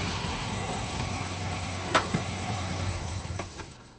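An engine running steadily, with a sharp click about two seconds in; the sound fades out near the end.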